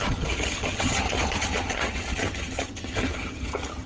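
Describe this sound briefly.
A small brown paper pouch of dried herbs being opened and handled.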